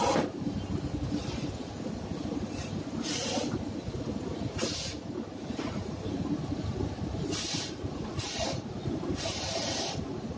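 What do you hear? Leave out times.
Gas torch flame running with a steady low rumble while heating a washer machine's bearing housing to free the bearing, with about seven short bursts of hiss.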